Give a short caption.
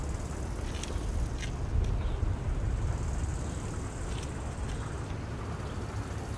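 Insects in the meadow grass chirring, a thin high buzz that comes and goes in stretches, with a few short chirps; a faint low rumble lies underneath.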